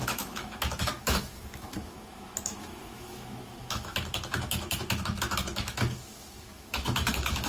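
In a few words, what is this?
computer keyboard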